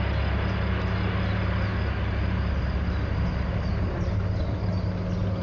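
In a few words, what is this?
aircraft engine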